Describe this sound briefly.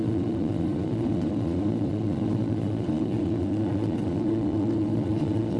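Passenger jet cabin noise while taxiing: a steady engine hum with one strong, even tone over a dense rumble, heard from a window seat inside the cabin.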